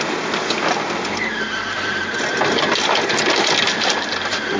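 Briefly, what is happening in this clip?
Cabin noise of a 4x4 driving slowly on a rough sandy dirt track.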